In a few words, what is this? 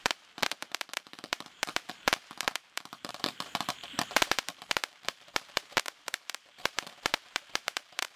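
Roman candle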